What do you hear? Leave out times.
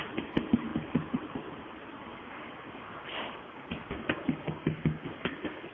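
A dog being patted.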